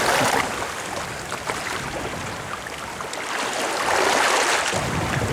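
A steady rush of moving water and wind with no clear tone. It drops suddenly about half a second in and swells again a little past the middle.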